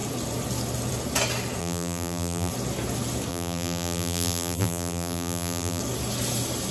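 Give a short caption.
Beef roast sizzling in oil in a hot cast iron skillet over the steady hum of a kitchen exhaust fan.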